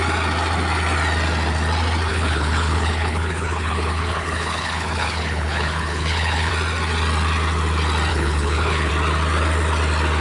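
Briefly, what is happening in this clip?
Heavy diesel engine of earthmoving machinery running steadily.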